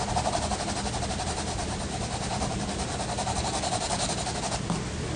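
Pencil shading on paper, faint rapid back-and-forth scratching strokes that stop about four and a half seconds in, followed by a light tap.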